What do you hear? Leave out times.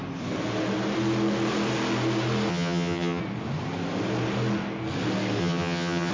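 A 1,600-horsepower monster truck's engine revving hard in repeated throttle bursts as it drives and jumps.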